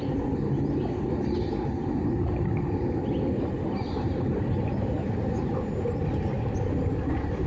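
Maruti Gypsy safari jeep's engine running steadily as it drives over a rough forest track, a low even rumble.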